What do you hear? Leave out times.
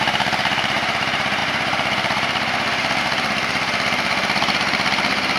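Farm tractor's diesel engine running steadily as it pulls a harrow through a flooded paddy field.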